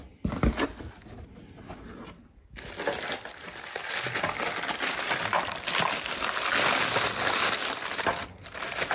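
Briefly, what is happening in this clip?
Packaging being crumpled and torn by hand, in long rustling stretches broken by short pauses, with a few sharp cracks.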